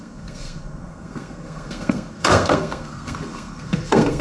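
Two short clunks, about two and a half and four seconds in, from a cordless drill and metal wiper-assembly parts being handled under the hood. Between them it is quiet.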